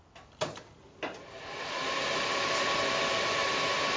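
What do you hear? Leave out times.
A few sharp clicks.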